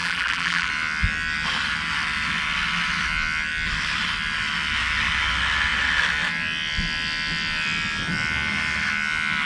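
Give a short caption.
A cheap electric dog-grooming clipper buzzing steadily as its blade trims a beard.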